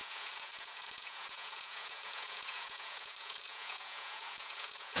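Kitchen knife finely chopping garlic cloves on a wooden cutting board: a quick, irregular run of sharp taps of the blade on the wood.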